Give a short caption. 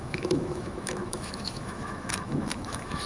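Black Lego bricks being handled and pressed together: scattered light plastic clicks.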